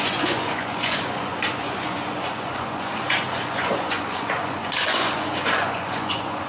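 Baby monkeys eating raw leafy greens: irregular short crisp crunches and leaf rustles, busiest about four and a half seconds in, over a faint steady hum.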